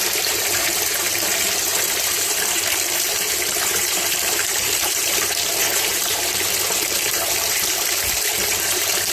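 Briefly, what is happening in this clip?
A thin stream of cold water running steadily from a bathtub tap into the tub.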